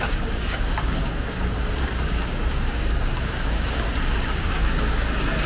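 Road traffic on a city street: a steady rumble of passing cars and tyres, swelling a little near the end as a vehicle comes closer.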